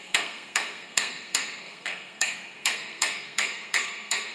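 A rapid series of sharp knocks, about a dozen at roughly two and a half a second, each ringing briefly before the next, as if struck by hand.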